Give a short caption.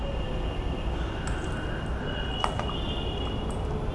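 Steel spoon clinking and scraping against a stainless steel bowl as a chaat with crisp fried gram-flour strands is stirred. There are a handful of sharp clinks.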